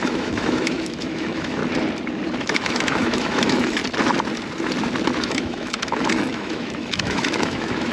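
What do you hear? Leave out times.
Mountain bike rolling along a dirt singletrack: knobby tyres crunching over packed dirt, leaves and small rocks, with a steady rolling noise and many irregular clicks and rattles from the bike.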